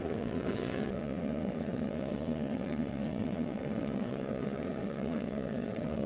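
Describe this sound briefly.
Steady road noise inside a truck's cab as it drives along a dirt road, the engine and tyres running evenly.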